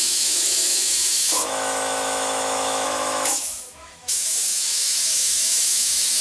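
Air-powered paint spray gun hissing as it sprays paint: one long burst that stops about three and a half seconds in, then a second burst of about two seconds after a short pause. For the last two seconds of the first burst, a steady pitched hum sounds along with the hiss.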